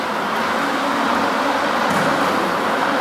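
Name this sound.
noise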